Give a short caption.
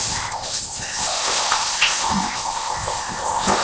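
Breadcrumb-coated potato cutlets deep-frying in hot oil in a kadhai.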